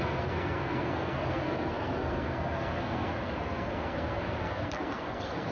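Steady outdoor urban background noise heard from a balcony, an even hiss and rumble with no distinct events, and a few faint clicks near the end.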